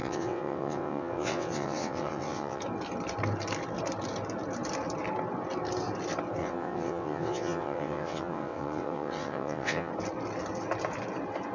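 Thin plastic shrink-wrap crinkling and crackling in soft, irregular clicks as it is peeled by hand off a small cardboard box, over a faint steady hum.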